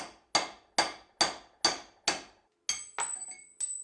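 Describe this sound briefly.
Hammer blows on a drift knocking a worn kingpin bearing race out of a Dana 25 steering knuckle.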